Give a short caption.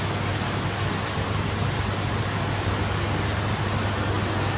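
Aquarium air stone bubbling steadily, its stream of bubbles breaking at the water surface in an even, rain-like hiss, over a constant low hum.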